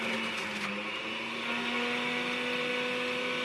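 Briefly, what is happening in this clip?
Tefal centrifugal juicer's motor running as it juices celery stalks.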